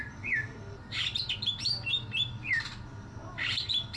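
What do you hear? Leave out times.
Male green leafbird (cucak ijo) singing.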